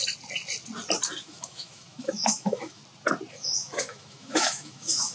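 Long-tailed macaques at close range making short, irregular sounds: sharp clicks and brief hissy bursts with quiet gaps between them.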